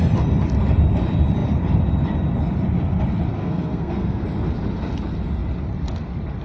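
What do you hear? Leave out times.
Freight train cars rolling over the rails, a steady low rumble that slowly fades as the train pulls away.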